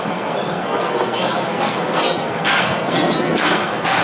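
Steady background hiss of the recording room, with a few faint brief clicks or rustles in the second half.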